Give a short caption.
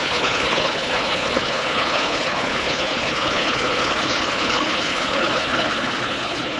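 A steady engine hum with no changes in speed, under outdoor background noise.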